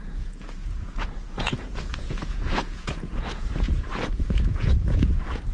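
Footsteps of a person walking on a paved path, about two steps a second.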